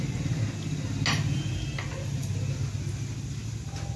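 A man eating idli by hand from a plate: a sharp click about a second in and a few light taps of fingers and food against the plate and bowl, over a steady low hum.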